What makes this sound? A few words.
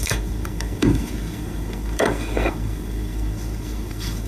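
plastic tray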